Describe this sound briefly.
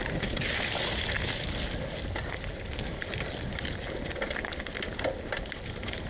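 Mountain bike riding fast down a wet dirt trail: the tyres crackle and rumble over the ground.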